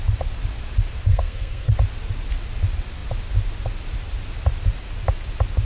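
Handling noise of a GoPro camera carried through forest: irregular low thumps and rumble as movement and footfalls knock the housing, with a scatter of faint short ticks.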